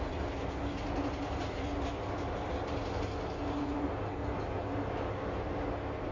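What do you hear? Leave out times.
A city bus driving, heard from inside the passenger cabin: a steady low engine and road rumble with rattles from the fittings.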